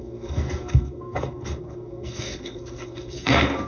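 A tarot deck being handled and shuffled by hand: light card clicks, a soft thump about a second in, and a short, loud clatter of cards about three and a half seconds in.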